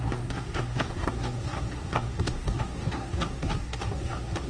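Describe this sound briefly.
Quick, irregular light metal ticks and clicks from nuts and bolts being handled and threaded by hand at a bicycle hub's sprocket mount, over a faint steady low hum.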